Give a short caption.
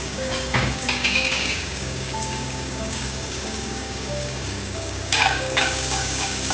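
Peas, onion and spices sizzling in oil in a cast-iron kadai over a gas flame.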